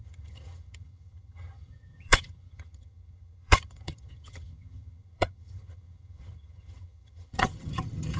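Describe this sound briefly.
Hatchet blade splitting kindling on a wooden chopping block.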